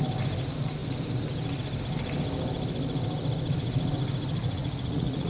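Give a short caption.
A steady, high-pitched chorus of insects.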